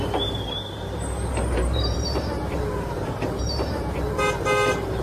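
Steady low engine rumble with birds chirping over it, and a short horn toot about four seconds in.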